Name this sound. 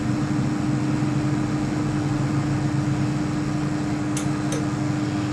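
machine hum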